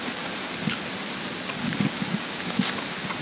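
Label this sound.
ambience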